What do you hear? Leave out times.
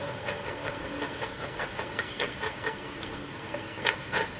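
Edge of a plastic card scraped in short quick strokes across wet watercolour paint on paper, lifting out the shapes of small stones.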